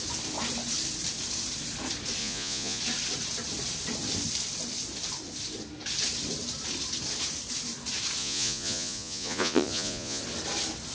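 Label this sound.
water spray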